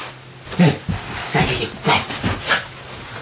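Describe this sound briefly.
A small dog making a few short vocal sounds during a game of fetch, mixed with a man's quiet, wordless voice.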